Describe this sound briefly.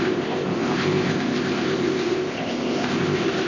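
The engine of a small open car running hard as it laps the wooden wall of a Wall of Death drum, its note rising and falling in a repeating rhythm with each circuit and echoing inside the drum.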